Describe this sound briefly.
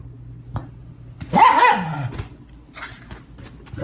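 Dogs play-fighting, a German shepherd puppy and a larger dog.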